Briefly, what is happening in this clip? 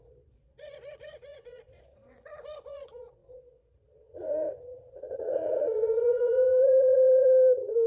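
A puter pelung, a caged ringneck dove of the long-cooing pelung type, calls. It gives three short runs of quick laughing notes and a brief coo.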